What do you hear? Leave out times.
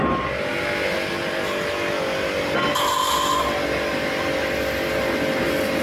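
High-pressure jet cleaner running with its trigger gun open: the pump motor holds a steady hum while the water jet hisses onto steel plates.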